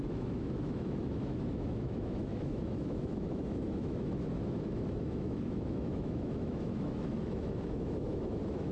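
Steady wind rush and road noise from a BMW F800GT motorcycle cruising at a constant speed, with wind buffeting the onboard microphone.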